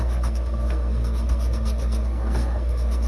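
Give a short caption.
Colored pencil scratching on paper in quick, repeated short strokes as leaves are colored in, faint over a low steady room hum.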